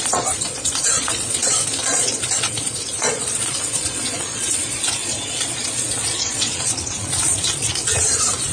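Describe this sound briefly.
Batter-coated prawns sizzling steadily as they fry in hot oil in a steel kadai, with a steel spatula scraping and tapping against the pan again and again as the pieces are turned.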